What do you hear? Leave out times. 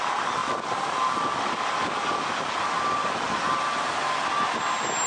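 International 4900 fire engine maneuvering on its diesel, its back-up alarm beeping steadily the whole time.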